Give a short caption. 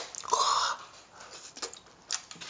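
Chewing a mouthful of tteokbokki rice cakes: a run of short, irregular wet mouth clicks and smacks.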